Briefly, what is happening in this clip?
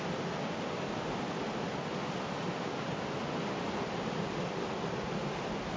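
Waterfall rushing steadily, an even, unbroken noise of falling water.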